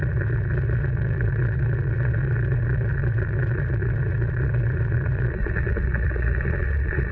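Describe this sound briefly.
Metal lathe running steadily with a constant motor hum while it turns a velocity stack in the chuck.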